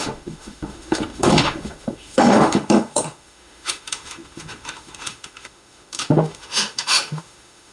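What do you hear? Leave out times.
Metal tools and steel bolts clinking and knocking on a wooden workbench in irregular bursts.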